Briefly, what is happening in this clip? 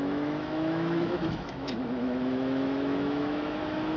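Tuned Porsche racing engine heard from inside the cabin, accelerating hard.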